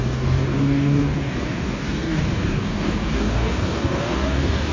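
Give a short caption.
Road traffic passing on a wide city street: car engines and tyre noise.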